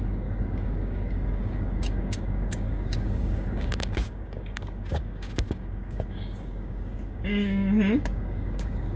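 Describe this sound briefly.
Eating sounds over a steady low hum in a car cabin.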